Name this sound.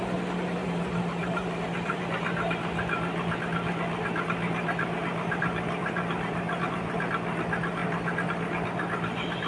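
sawmill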